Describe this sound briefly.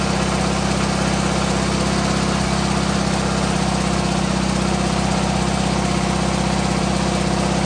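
Craftsman II garden tractor engine idling steadily and evenly, with a low, constant drone.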